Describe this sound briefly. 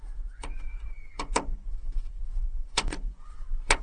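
Plastic push-in tabs of a car's trunk-lid liner being pressed into their holes in the trunk lid, giving a series of sharp snaps and clicks.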